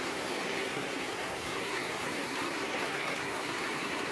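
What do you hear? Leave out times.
Heavy hail and rain pouring down onto pavement and parked cars during a severe hailstorm: a dense, steady rushing hiss that never lets up.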